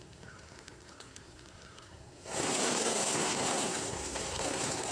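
A plastic ice-fishing sled with a one-man shanty is dragged over wet, water-covered ice, making a loud steady hiss. The hiss starts suddenly about two seconds in. Before it there are only faint scattered ticks and a few faint chirps.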